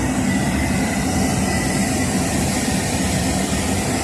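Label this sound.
engine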